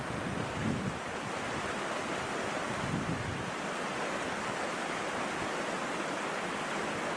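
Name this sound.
river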